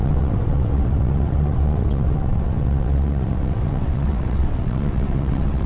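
Steady engine and tyre-on-road rumble heard inside a truck's cab while it drives along a highway at speed.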